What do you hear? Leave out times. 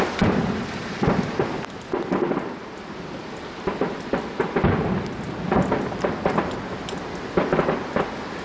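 Fireworks display at full barrage: aerial shells bursting one after another in a continuous run of booms, bangs and crackles.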